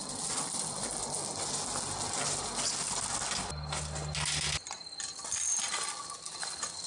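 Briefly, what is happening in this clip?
Camping gear being handled.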